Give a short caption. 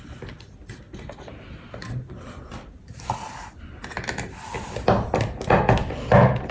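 Hands working on the opened plastic chassis and small circuit boards of a Beoplay S3 speaker.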